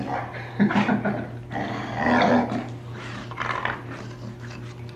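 A dog growling in several short rough bursts while playing tug with a toy, the loudest about half a second in and another about two seconds in.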